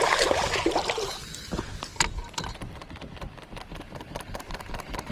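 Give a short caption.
Footsteps and clothing rustle as someone walks over grass and rocks on a pond bank.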